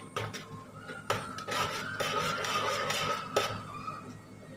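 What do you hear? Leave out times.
A metal spoon stirring and scraping through thick coconut milk against the bottom of a large aluminium wok, as the milk is cooked down to make coconut oil.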